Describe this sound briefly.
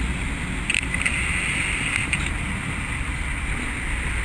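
Diesel shunting locomotive engine running steadily while it moves two tank wagons at walking pace, a continuous low rumble.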